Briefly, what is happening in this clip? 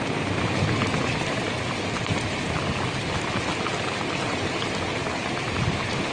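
Heavy rain pouring steadily on lawns and paving.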